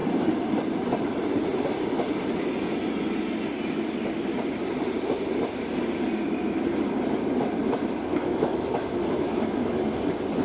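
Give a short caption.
Passenger coaches of a departing train rolling past, a steady rumble of wheels on rails with frequent irregular clicks and clatter from the wheels over the rail joints.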